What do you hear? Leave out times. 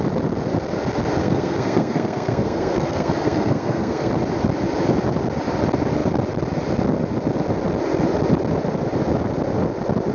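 Steady rush of a steam-hauled passenger train's coaches running along the line, with wind noise on the microphone.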